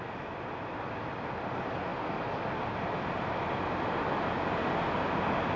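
Steady vehicle engine rumble mixed with road-like noise, slowly getting louder.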